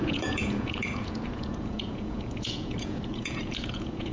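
Eating utensil clinking and scraping against a bowl of macaroni and cheese. There are several light clicks close together in the first second, then a few scattered ones.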